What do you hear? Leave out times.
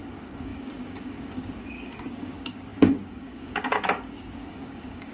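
Scattered clicks and knocks of plastic and metal parts of a table fan being handled and set down on a workbench during reassembly, over a steady low hum.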